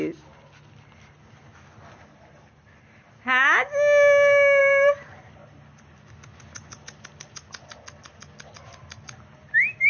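Alaskan Malamute puppies at play. About three and a half seconds in there is one loud, long whine. After it come faint rapid high ticks and, near the end, a quick run of rising squeaks, about four a second.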